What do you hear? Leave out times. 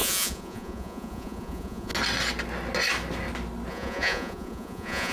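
A metal icing spatula scraping and clinking against a stainless steel mixing bowl as whipped cream is scooped out and spread on a cake, in five or so short scrapes with pauses between.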